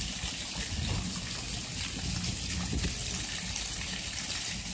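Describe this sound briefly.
Ground-level fountain jets splashing onto wet paving: a steady hiss of falling water, with an uneven low rumble underneath.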